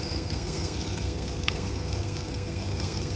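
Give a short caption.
Chicken grilling over an open fire, sizzling steadily with scattered sharp crackles and pops, over a steady low rumble.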